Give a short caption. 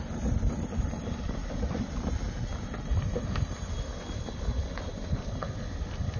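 Footsteps running along a forest path, with an uneven low rumble from the moving microphone and a few sharp clicks underfoot.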